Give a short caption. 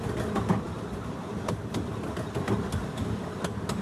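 Miniature railway train carriage running on 7¼-inch gauge track, heard from on board: a steady low rumble of wheels on rail, with frequent irregular clicks and clacks over the rail joints.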